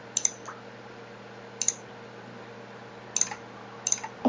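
Computer mouse clicking four times, each click a quick press-and-release pair, spaced about a second and a half apart, with a brief low sound near the end.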